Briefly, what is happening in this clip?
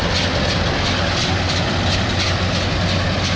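Heavy farm machinery running steadily with a deep engine hum.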